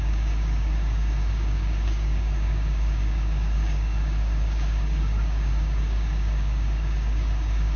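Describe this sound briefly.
Hydraulic excavator's diesel engine idling steadily, with a few faint knocks now and then.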